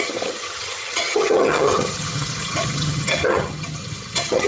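Sliced onions sizzling in hot mustard oil in a pressure cooker as a spatula stirs them. Three louder scrapes of the spatula against the pan sound over the steady frying hiss.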